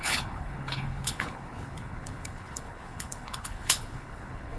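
Scattered light clicks and taps of hand tools and bolts as a skid plate is fitted and fastened under a dirt bike's engine, coming irregularly with one sharper click a little before the end.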